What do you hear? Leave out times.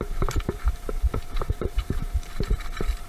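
Mountain bike clattering down a rocky trail: an irregular stream of knocks, rattles and thuds from the bike and its mounted camera jolting over stones, over a low rumble and a faint steady whine.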